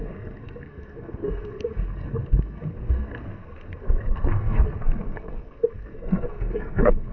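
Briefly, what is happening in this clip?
Muffled underwater sound from a camera held just below the sea surface: water sloshing and gurgling around it.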